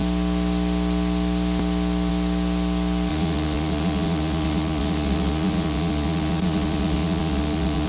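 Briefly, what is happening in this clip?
Steady electrical hum with a layer of hiss, unchanging, with no other sound standing out.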